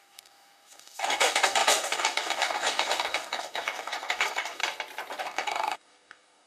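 Singer 29K33 shoe-patcher sewing machine turned by its handwheel, its mechanism clattering rapidly. It starts about half a second in and stops abruptly.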